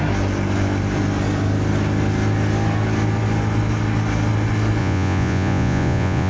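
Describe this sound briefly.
Lexmoto motorcycle engine running under way.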